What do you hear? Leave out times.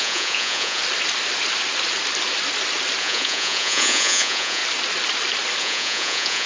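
Mountain stream running steadily.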